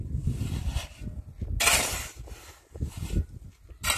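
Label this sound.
shovel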